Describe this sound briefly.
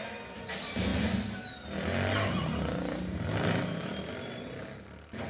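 Movie soundtrack of a car chase played through Polk Signature S55 tower speakers and picked up by a room microphone.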